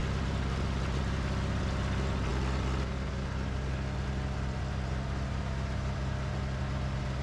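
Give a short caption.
John Deere 1010 crawler's diesel engine running steadily while the loader bucket is raised and lowered.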